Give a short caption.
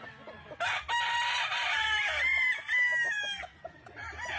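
Gamefowl roosters crowing again and again, several calls overlapping, with chickens clucking among them.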